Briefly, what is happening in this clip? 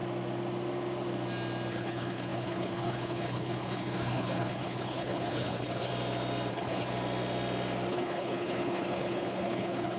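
Hitachi Zaxis mini excavator's diesel engine running steadily as the arm and bucket are worked.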